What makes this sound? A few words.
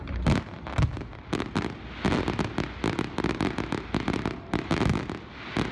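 fireworks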